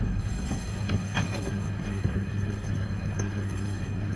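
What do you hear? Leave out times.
Kitchen handling sounds over a steady low hum.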